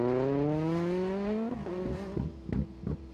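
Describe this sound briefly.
Rally cars' turbocharged four-cylinder engines at a stage start: a Citroën DS3 rally car accelerates away, its revs rising and falling through quick gear changes with sharp cracks from the exhaust.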